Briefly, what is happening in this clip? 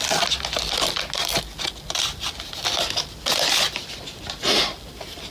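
A 1991 Upper Deck baseball card pack's wrapper being torn open and crinkled by hand: a run of short, irregular crackling rips.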